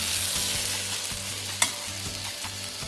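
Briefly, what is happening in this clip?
Hot syrup ladled over freshly baked kadayif in an aluminium tray, hissing and sizzling as it soaks into the hot pastry.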